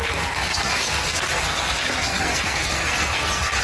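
Footsteps crunching on a gravel path, a run of short irregular steps, over a low rumble of wind on the microphone.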